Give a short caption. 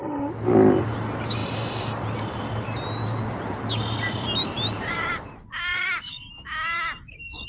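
Rhinoceros calls.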